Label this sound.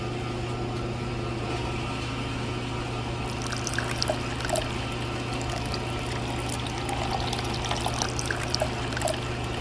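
water pump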